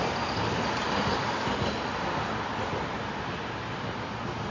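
Street traffic noise from a passing vehicle, an even rumble and hiss that slowly fades.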